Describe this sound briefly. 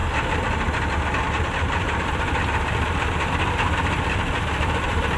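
Twin freshly overhauled two-stroke outboard motors running at a steady idle with their cowlings off, a dense, even mechanical drone; they smoke heavily because the rebuilt engines still hold a lot of oil.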